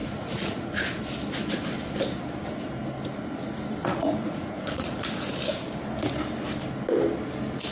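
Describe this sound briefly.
Plastic packaging being handled and opened.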